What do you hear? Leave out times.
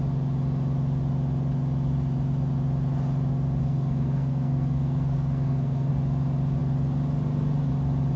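Classic Dodge Charger's engine running steadily as the car cruises down the road, heard from inside the cabin.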